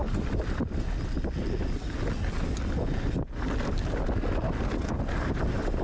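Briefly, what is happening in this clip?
Wind buffeting the microphone: a loud, steady rushing rumble with small dips.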